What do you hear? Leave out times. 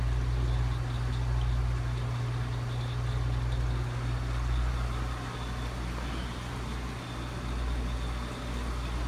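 A steady low machine hum with an uneven low rumble beneath it.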